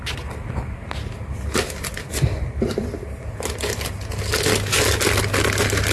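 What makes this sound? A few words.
plastic bag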